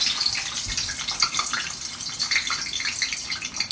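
Chips frying in a pan of hot oil: a steady, crackling sizzle with many small pops.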